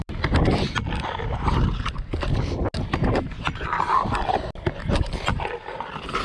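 Stunt scooter wheels rolling on concrete, with frequent short clicks and knocks as they run over joints and grit, under heavy wind rumble on the microphone.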